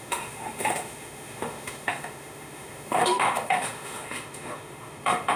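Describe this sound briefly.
A spatula scraping and knocking against a non-stick frying pan and a stainless steel bowl as thick curry is scraped out. There are scattered clinks.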